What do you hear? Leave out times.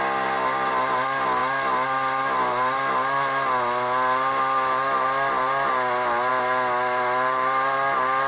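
Patriot GS142 41 cc two-stroke chainsaw running steadily at high revs.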